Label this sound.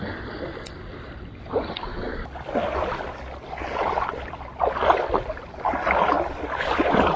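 water splashing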